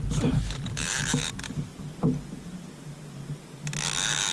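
Abu Garcia 6500 baitcasting reel clicking and whirring in two bursts, about a second in and near the end, while a large catfish pulls against the bent rod.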